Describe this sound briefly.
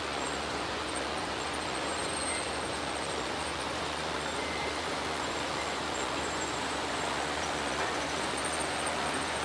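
Hydraulic trash skimmer boat's engine and machinery running steadily.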